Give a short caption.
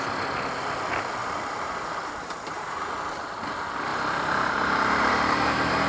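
Steady wind and road rush from a moving Honda CBF125 motorcycle.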